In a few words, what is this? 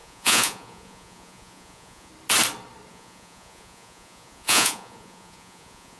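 airsoft pistol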